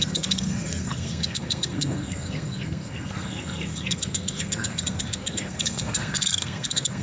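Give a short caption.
Pelatuk beras woodpecker (freckle-breasted woodpecker) calling: repeated quick series of short, sharp, high-pitched notes.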